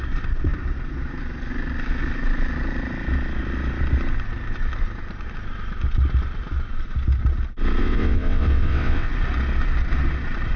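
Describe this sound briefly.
Dirt bike engine running while the bike is ridden, its note changing with the throttle, under heavy wind rumble on the helmet or bike camera's microphone.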